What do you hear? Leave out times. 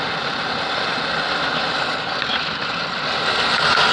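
Aerobatic biplane's piston engine and propeller running, heard from the cockpit over rushing air.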